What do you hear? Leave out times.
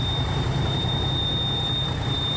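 English Electric Di-class diesel-electric locomotive running slowly past under its own power, its engine running steadily.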